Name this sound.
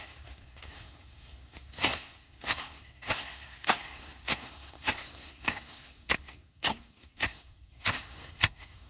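hoe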